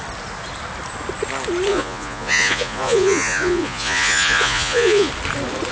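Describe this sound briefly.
Waterbirds calling, gulls among them.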